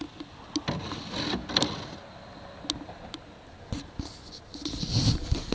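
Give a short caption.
Scattered sharp knocks and clicks from a canoe on the water.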